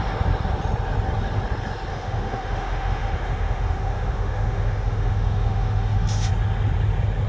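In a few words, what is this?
diesel locomotive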